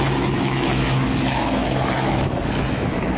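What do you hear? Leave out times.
Avro Lancaster bomber's four Merlin V12 piston engines at take-off power as it lifts off the runway: a loud, steady, deep multi-engine drone.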